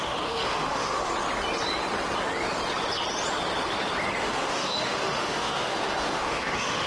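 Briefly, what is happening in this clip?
Outdoor ambience at a treetop nest.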